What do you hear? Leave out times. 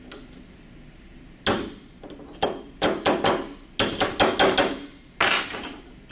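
Ball-peen hammer tapping metal on metal to drive a stuck part off a shaft of a 1920s Monroe mechanical calculator, with the clinks of tools being picked up and set down. Scattered single taps and clicks.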